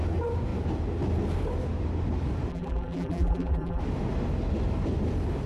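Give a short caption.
Diesel railcar running, heard from inside the passenger car: a steady low engine drone over wheel and rail noise.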